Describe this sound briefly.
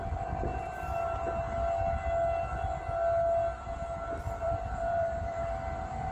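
Federal Signal 2001-SRN-130 rotating outdoor warning siren sounding a steady tone for a severe thunderstorm warning.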